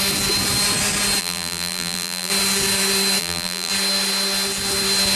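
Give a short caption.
Hyper Tough 2.4 amp random orbital sander running steadily with an even motor hum and a faint high whine, sanding body filler on a fiberglass speaker box.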